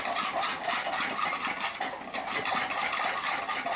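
Wire whisk beating a dry spice mix of flour and ground seasonings in a small stainless steel bowl: rapid, steady scraping and clinking of the wire tines against the metal.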